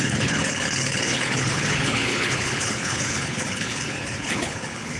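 An engine running at idle, a steady low pulsing, loudest at the start and slowly fading.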